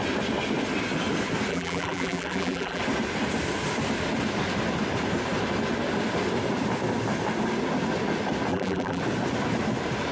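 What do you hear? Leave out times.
Freight train of open gondola wagons rolling past, a steady clatter of wheels over the rail joints.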